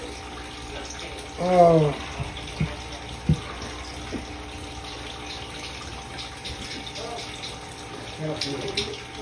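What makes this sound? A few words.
water tap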